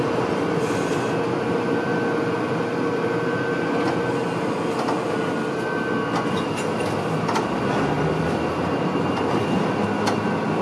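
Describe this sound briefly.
Electric tram running along its track, heard from inside the car: a steady rumble of wheels on rail.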